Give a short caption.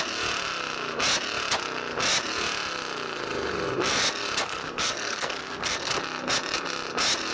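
Ford Mustang revved hard against a two-step launch-control limiter, firing a long series of loud, irregular exhaust pops and bangs out of the Borla exhaust while the revs rise and fall between them.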